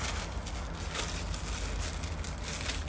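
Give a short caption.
Clear plastic film crinkling and rustling in short, irregular crackles as pita dough is pressed flat between its sheets by hand, over a low steady hum.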